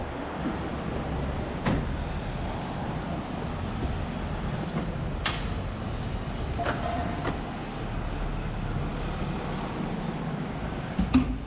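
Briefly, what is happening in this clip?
City street noise: a steady low rumble of traffic and parked vehicles, broken by a few sharp knocks and clicks.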